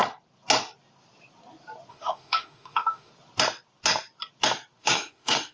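Hammer tapping a 6301 ball bearing into its seat in the fan hub: sharp metal knocks, three spaced taps, a few faint clicks, then a quicker run of about seven taps, two or three a second.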